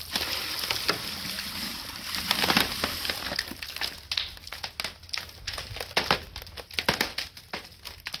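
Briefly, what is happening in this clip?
Backyard rink ice cracking and popping under pressure as it is flooded in the cold.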